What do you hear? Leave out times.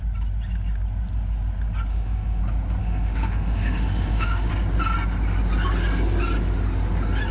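Two diesel-electric freight locomotives, a G class and an XR class, hauling a grain train past at close range.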